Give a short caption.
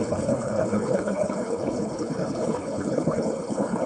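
Scuba diver breathing through a regulator underwater.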